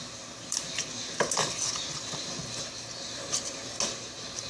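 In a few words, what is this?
slime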